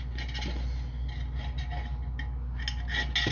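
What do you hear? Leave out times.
Flat steel recoil spring clinking and scraping against an aluminium pull-starter housing as it is fed and wound into the housing by hand, with loose coils rattling.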